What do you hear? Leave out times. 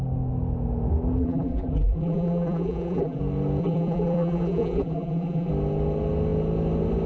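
Mercedes-AMG GT R's twin-turbo 4.0-litre V8 heard from inside the cabin, driven hard: the engine note climbs as it accelerates, drops sharply at each gear change, and sags and rises again several times as it slows for corners and pulls away.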